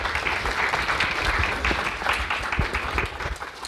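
Audience applauding at the end of a talk, the clapping thinning out and fading over the last second.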